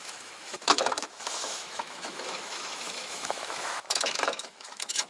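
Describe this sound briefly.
Fishing gear handled on a boat deck.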